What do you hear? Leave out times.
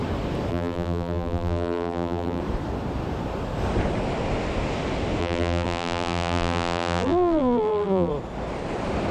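Ocean surf washing up the beach, with wind buffeting the microphone.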